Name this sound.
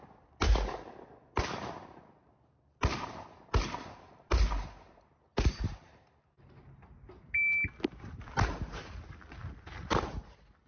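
gunshots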